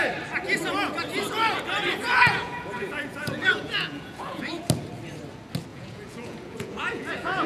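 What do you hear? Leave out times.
Football players shouting and calling to each other during a training match, with a few sharp thuds of the ball being kicked.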